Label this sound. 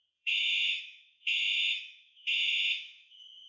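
fire alarm horn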